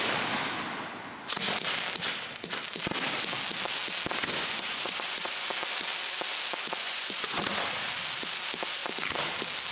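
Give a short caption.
1.3G display fireworks going off.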